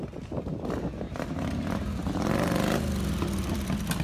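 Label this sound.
motorcycle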